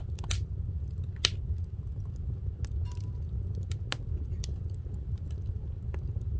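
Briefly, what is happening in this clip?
Scattered sharp clicks and knocks over a steady low rumble.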